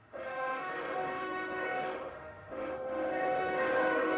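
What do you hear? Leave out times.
Diesel locomotive air horn on Southern Railway heritage unit 8099, a GE ES44AC, sounding its multi-note chord in three long blasts for a grade crossing: one.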